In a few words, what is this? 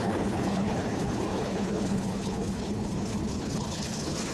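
diesel locomotive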